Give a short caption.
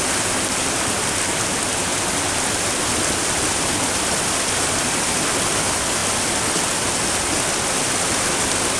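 Shallow creek rushing over rocks: a steady, loud wash of flowing water.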